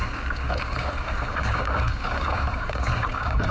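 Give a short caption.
Water rushing and splashing along the hull of a racing kayak under way, with paddle strokes dipping in and a low rumble underneath.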